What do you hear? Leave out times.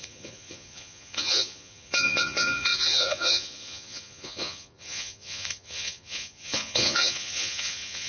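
Vegetables stir-frying in a hot wok: a steady sizzle with a metal spatula repeatedly scraping and clanking against the pan.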